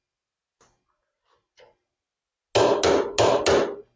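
A click-type torque wrench clicking four times in quick succession about three seconds in, each a sharp click about a third of a second apart, as it reaches its 75 foot-pound setting while a rifle action is torqued onto its barrel.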